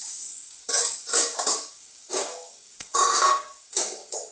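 A spoon knocking and scraping against the kadhai in a run of irregular clanks as crumbled boiled potatoes are tipped in and stirred.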